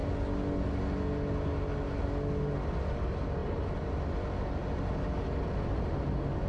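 Jet boat under way, its engine running with a steady drone over the rush of water and wind.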